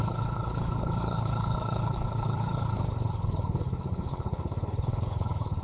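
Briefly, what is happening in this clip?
Small motor scooter ridden at steady speed, its engine and the rush of riding air running together as a loud, fluttering low rumble.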